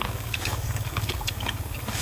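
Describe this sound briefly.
A person chewing crunchy grilled golden apple snail meat close to the microphone: irregular crisp crackles and clicks, called crunchy ("giòn").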